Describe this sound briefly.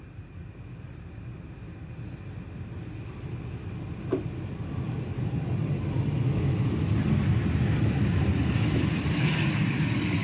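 Class 50 steam locomotive 50 3648 approaching on the neighbouring track and passing close by, its rumble growing steadily louder until the engine and tender go past.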